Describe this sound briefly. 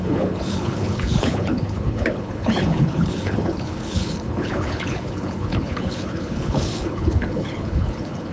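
Water sloshing against the hull of a small fishing boat at sea, with wind on the microphone and scattered short clicks.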